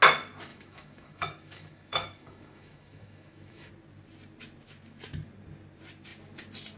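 Sharp clinks of a knife and ceramic plates as watermelon is cut off the rind onto the plates. Three clear clinks come in the first two seconds, the first the loudest, followed by fainter taps.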